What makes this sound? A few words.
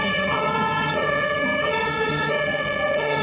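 siren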